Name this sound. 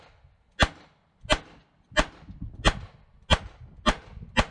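pistol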